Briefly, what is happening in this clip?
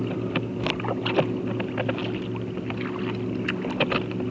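Choppy water slapping and splashing against the hull of a Wilderness Systems Tsunami 165 sea kayak under way, with sharp splashes at irregular intervals over a steady low hum.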